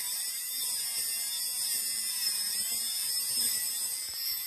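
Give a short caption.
Handheld rotary tool with a cut-off wheel cutting through a stainless steel butter knife: a steady high-pitched motor whine with a grinding hiss, its pitch wavering as the wheel bites into the metal.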